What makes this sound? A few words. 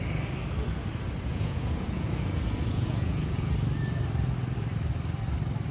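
traffic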